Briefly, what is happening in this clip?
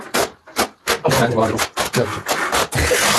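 A few short knocks.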